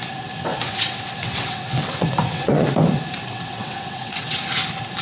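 Sweet potatoes being handled and set onto a baking tray in an open oven: a few knocks and clunks, the loudest two close together about three seconds in, then lighter ticks, over a faint steady hum.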